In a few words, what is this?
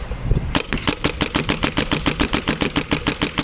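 paintball gun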